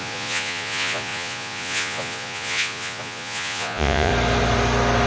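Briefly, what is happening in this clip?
Concrete mixer with attached concrete pump running steadily.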